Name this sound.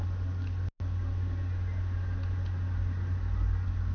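hum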